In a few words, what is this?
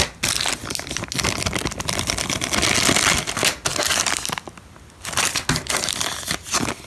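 plastic bag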